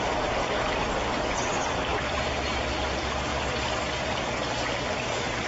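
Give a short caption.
Steady rushing of running water with no distinct events.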